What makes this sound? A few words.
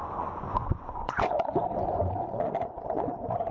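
water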